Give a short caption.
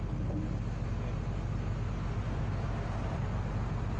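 John Deere excavator's diesel engine idling steadily, with a low, even hum.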